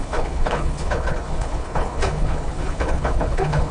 Šlavantai, Lithuania - House porch after the rain
Water dripping around a house porch after the rain. Recorded with ZOOM H5.
Lazdijų rajono savivaldybė, Alytaus apskritis, Lietuva